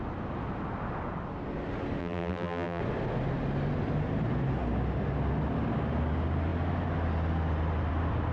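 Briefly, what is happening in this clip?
A car pulls away from a stop.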